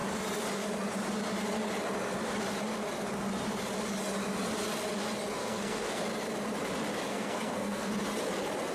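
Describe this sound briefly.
Freight train of loaded flatcars rolling past close by: a steady rumble and rattle of steel wheels on rail.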